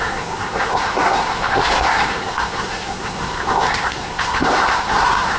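Shallow swamp water sloshing and dripping as a bamboo-style bubu fish trap is handled and lifted out of it, with irregular small splashes and drips.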